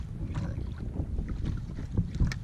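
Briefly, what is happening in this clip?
Wind buffeting the microphone of a camera on a small kayak, with choppy water splashing and slapping against the hull in many quick sharp strokes.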